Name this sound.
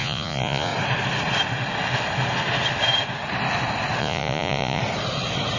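hose bib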